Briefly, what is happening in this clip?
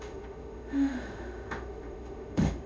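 Hammer blows on a peg being driven into a particleboard furniture panel.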